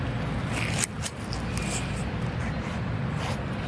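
Low, steady rumble of microphone handling noise from a handheld phone, with two sharp clicks about a second in.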